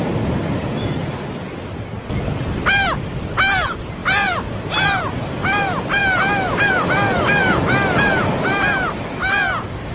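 A bird calling in a long series of about fifteen loud, clear, arching calls, starting about two and a half seconds in. A steady hiss of surf and wind lies underneath.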